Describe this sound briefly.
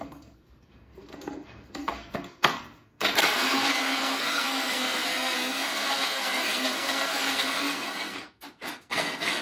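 Small electric chopper grinding walnuts to a powder.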